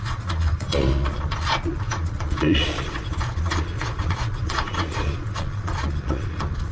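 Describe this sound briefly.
Scattered metal clinks, knocks and rubbing of tools and mounting hardware as a rear shock absorber is fitted and bolted to its mount, a few with a short metallic ring, over a steady low hum.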